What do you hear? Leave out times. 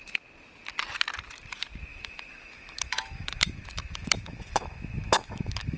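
Repeated sharp clicks of a long-nosed gas lighter's igniter being worked to light a cup of solid alcohol fuel in a Swiss army stove.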